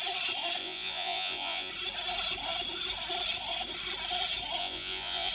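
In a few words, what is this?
toy mechanism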